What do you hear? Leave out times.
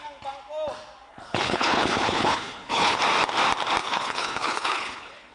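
Military rifles and a light machine gun firing blank rounds in long, rapid bursts of automatic fire, shot after shot, with voices heard between bursts.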